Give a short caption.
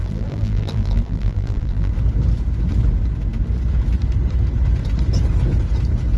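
Camper van driving slowly down a rough dirt track: a steady low rumble of engine and tyres on gravel, with scattered light clicks and rattles.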